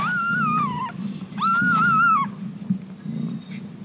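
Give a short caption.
Newborn kittens mewing.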